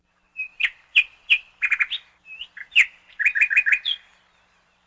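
Small bird chirping: a string of short, sharp high notes, ending in a quick run of about five notes.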